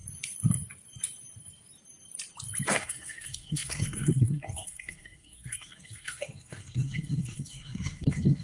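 Lake water sloshing and dripping close by, with scattered small knocks and clicks of handling.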